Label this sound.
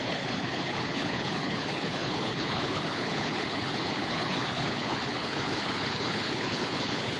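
waterfall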